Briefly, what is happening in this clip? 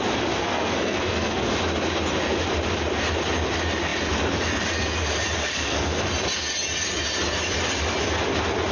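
Freight train of covered hopper cars rolling steadily past, with loud, continuous wheel-on-rail noise from the passing cars.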